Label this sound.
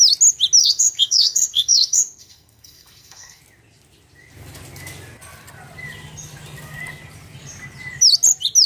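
tit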